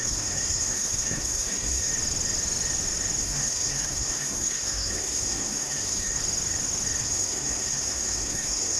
Forest Morning #2
Stereo field recording taken at 6:15AM deep in the woods of rural North Carolina on the eastern seaboard of the United States. Largely free of human sounds.